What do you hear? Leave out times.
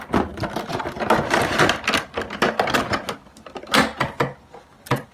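A cardboard retail box and its packaging being opened and handled by hand: irregular clicks, taps, scrapes and rustles in quick clusters, with short pauses between them.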